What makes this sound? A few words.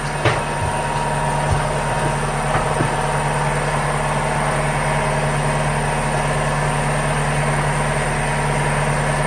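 air blow gun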